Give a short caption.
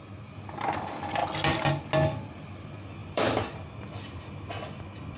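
Dried herbs and mushrooms tipped from a stainless bowl into a stainless pot of water.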